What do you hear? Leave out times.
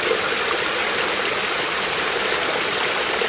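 Small mountain stream, shallow water flowing steadily over stones: an even, hissy rushing with little low rumble.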